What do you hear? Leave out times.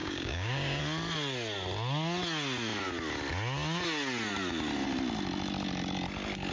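Two-stroke chainsaw cutting through a fallen tree trunk.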